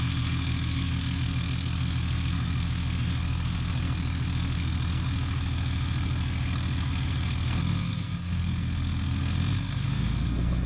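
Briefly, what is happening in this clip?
6.7-litre Cummins inline-six turbo-diesel in a 2014 Ram pickup, heard at the exhaust tip, running with its valve lash freshly set.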